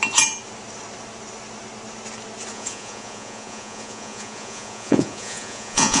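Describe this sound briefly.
Bearing driver being struck with a hammer to seat a bearing in an aluminium motorcycle crankcase: scattered metal clinks as the driver is set in place.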